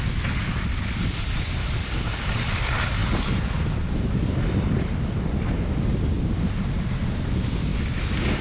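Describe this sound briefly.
Wind buffeting a camera microphone while skiing downhill at speed: a steady heavy rumble.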